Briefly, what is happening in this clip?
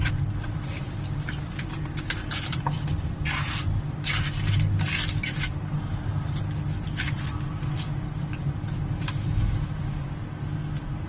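Pop-up aluminium-and-leather card holder wallet being worked by hand: scattered sharp clicks of its push-button card ejector and the cards snapping out and back in, with short rustles of cards and leather, over a steady low hum.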